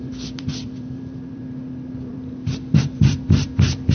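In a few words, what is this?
rubbing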